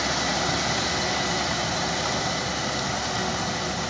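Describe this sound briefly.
A tractor-drawn pumpkin harvester runs with a steady high whine that slowly fades.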